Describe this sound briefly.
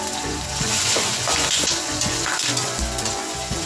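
Ground spice paste and aromatic leaves sizzling in hot oil in a wok, with a steady frying hiss.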